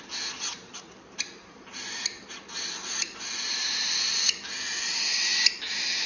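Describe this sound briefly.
Grey cockatiel chick's raspy begging squeaks during spoon-feeding.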